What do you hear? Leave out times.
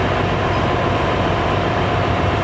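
Steady engine-room machinery noise aboard a cargo ship: a constant loud hum with a few held tones and no change. The main engine is stopped with its crankcase doors open, so this is other machinery running in the engine room.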